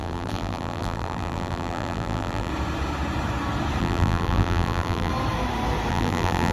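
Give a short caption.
A new Mack LR side-loader garbage truck driving.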